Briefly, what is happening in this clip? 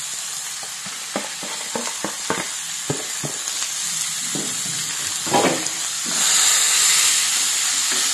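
Ground meat sizzling in oil with chopped garlic and onion in a frying pan, broken up and stirred with a wooden spoon.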